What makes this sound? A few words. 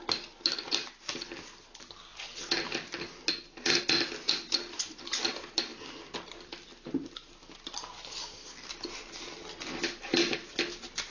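tableware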